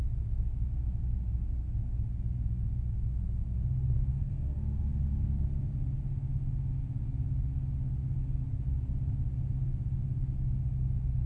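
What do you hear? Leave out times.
Cessna 172M's four-cylinder Lycoming engine and propeller droning steadily through the cabin on final approach to landing.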